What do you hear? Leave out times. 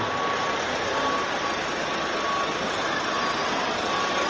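Ambulance engines running in steady street traffic noise, with a vehicle's reversing alarm beeping repeatedly.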